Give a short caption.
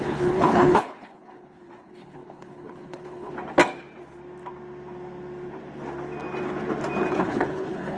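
Rockblaster hydraulic breaker hammer on a Case mini excavator pounding and cracking a concrete pool wall, over the excavator's steady engine, with broken concrete crunching and falling.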